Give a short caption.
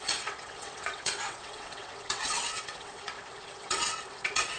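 A metal spoon stirring chopped vegetables and tomatoes in a stainless steel pot, with irregular clinks and scrapes against the pot's sides over a steady sizzle of frying.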